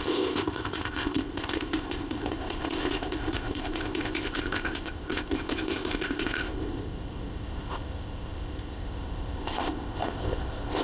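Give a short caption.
Small hard fishing pellets trickled from a plastic lid into a plastic bait tub, rattling in quick runs of clicks with short pauses between.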